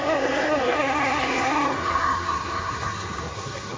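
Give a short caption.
Freight train's diesel locomotive horn as the train approaches.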